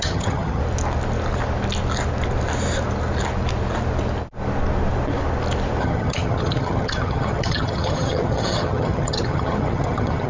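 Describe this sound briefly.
Close-miked mouth sounds of a person biting and chewing paratha with stuffed capsicum: many small wet clicks and crunches over a steady low hum.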